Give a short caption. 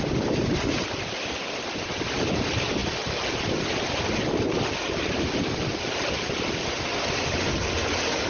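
A powerful waterfall's steady rush of falling water, heard close by, with wind buffeting the microphone in uneven gusts.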